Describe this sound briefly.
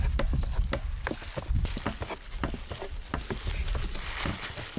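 Knives chopping bars of dark chocolate on a wooden board: many sharp, irregular knocks and cracks.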